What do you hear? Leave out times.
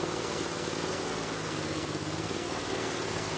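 Rebuilt 1965 Chevrolet Corvair Corsa air-cooled flat-six with four carburetors, running on an engine stand through open exhaust headers.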